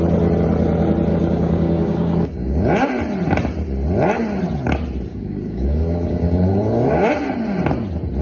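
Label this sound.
motorcycle exhaust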